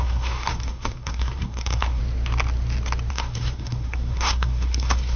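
Shattered iPad glass digitizer crackling and clicking as a pry tool works it loose from its adhesive: a scatter of small, irregular cracks and ticks, a few sharper ones near the end.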